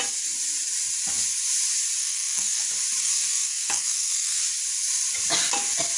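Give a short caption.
Onions and chopped spinach sizzling steadily in a steel cooking pot, with a few knocks as the greens are stirred.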